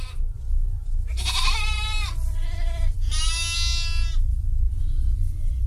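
Sheep-like bleating: two long, wavering bleats about a second each, then a shorter, fainter one near the end, over a steady low rumble.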